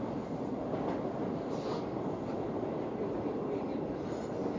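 Madrid Metro series 8400 train running between stations, heard from inside the passenger car: steady noise of wheels on rails and the running train.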